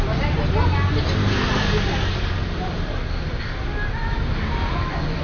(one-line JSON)
{"title": "通化街, Da'an District - walking in the Street", "date": "2015-06-26 20:37:00", "description": "walking in the Street, Traffic noise, Various shops", "latitude": "25.03", "longitude": "121.55", "altitude": "17", "timezone": "Asia/Taipei"}